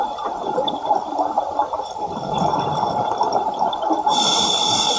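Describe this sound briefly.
Scuba regulator breathing heard underwater, close to the diver.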